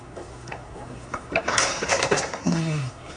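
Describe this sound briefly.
Steel machine parts knocking and clinking as they are handled and set down on a steel workbench.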